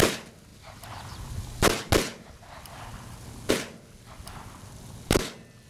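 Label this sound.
revolver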